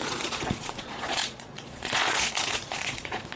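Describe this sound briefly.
Plastic takeout food containers and wrapping being handled and moved.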